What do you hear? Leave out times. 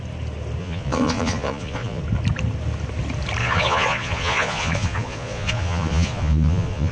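Hands digging in wet mud and shallow water: quiet, scattered squelches and sloshes.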